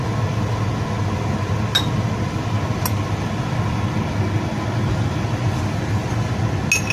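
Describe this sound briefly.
A spoon and chopsticks clinking and tapping against ceramic bowls while meat sauce is spooned onto noodles and stirred in: a dozen or so sharp, irregular clinks over a steady low hum.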